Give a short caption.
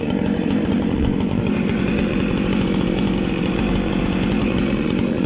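Two-stroke chainsaw idling steadily after being revved down, its note wavering slightly.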